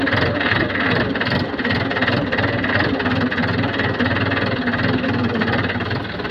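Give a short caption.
Farm tractor's diesel engine running, heard from the driver's seat.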